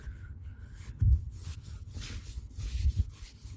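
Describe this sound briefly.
A cloth rubbing back and forth over a Skeeter bass boat's freshly buffed hull, wiping off the polish residue.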